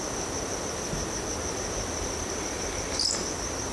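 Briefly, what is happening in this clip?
Crickets trilling in a steady, continuous high chorus over a soft breeze.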